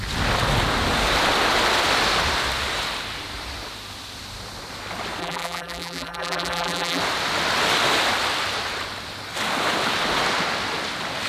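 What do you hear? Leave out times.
Small waves breaking and washing up a sandy beach.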